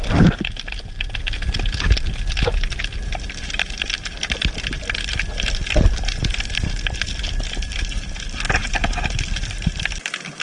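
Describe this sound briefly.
Underwater ambience heard through the camera: a dense, continuous crackle of fine clicks, with a few louder knocks.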